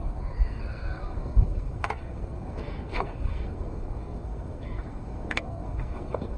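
Crows cawing, about four short harsh calls a second or more apart, over a low rumble of wind on the microphone.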